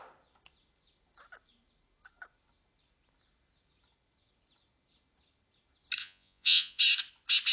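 Teetar (francolin) calling: a run of four loud, harsh notes in quick succession near the end, after a few short scattered calls. Faint high chirps repeat throughout.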